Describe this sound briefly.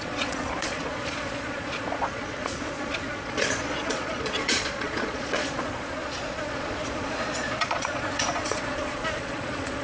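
Steady buzzing of insects, with scattered short sharp clicks and scrapes of a knife shaving and splitting a thin bamboo strip.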